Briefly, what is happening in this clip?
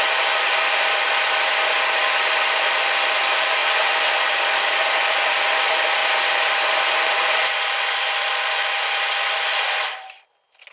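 Metal lathe running steadily, with a high whine over its noise.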